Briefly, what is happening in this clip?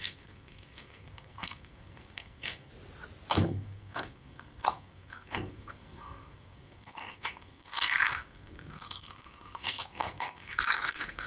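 Slime being squeezed and pulled by hand, making sticky crackling clicks and pops.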